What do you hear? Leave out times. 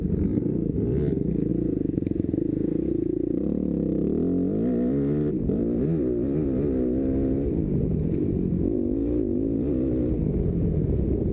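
250 cc motocross bike engine revving up and down as it is ridden around a dirt track, heard from a helmet camera with heavy wind rumble on the microphone.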